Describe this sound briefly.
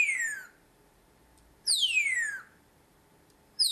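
An African grey parrot whistling.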